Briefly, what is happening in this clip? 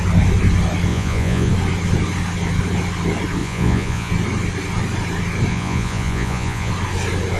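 Steady low hum over an even hiss: background room noise picked up by a microphone, with no one speaking.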